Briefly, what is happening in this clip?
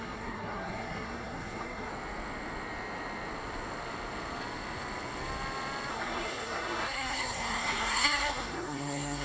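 RC model plane's ASP .52 two-stroke glow engine running, one engine of the twin having died.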